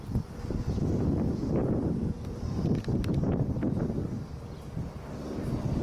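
Wind buffeting the camera microphone, a low rumble that swells and fades in gusts.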